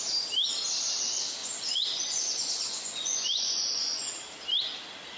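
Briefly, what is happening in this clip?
Small birds chirping over a steady hiss.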